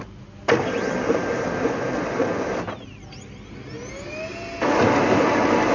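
Xerox Phaser 3330 laser printer warming up and starting a print job. A click, then its mechanism starts running suddenly a little under a second in. About three seconds in it drops back, with whines sweeping up and down in pitch, and near five seconds it starts again louder and steady as printing begins.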